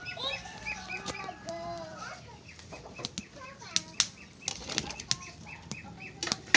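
Fowl calling, with bending clucking calls early on and a quick, regular run of short high chirps, broken by scattered sharp clicks.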